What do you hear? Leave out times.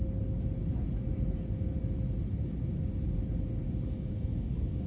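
Airplane cabin noise heard from inside the aircraft: the steady low rumble of engines and airflow, with a steady hum running through it.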